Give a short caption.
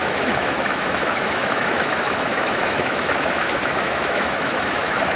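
Shallow mountain stream running over rocks: a steady rush of water, with a few faint knocks now and then.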